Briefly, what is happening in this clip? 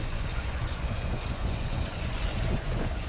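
Steady, fluttering wind rumble on the microphone with road noise, from riding an e-bike.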